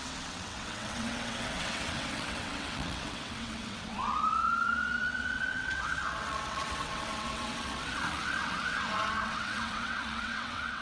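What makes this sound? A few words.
ambulance siren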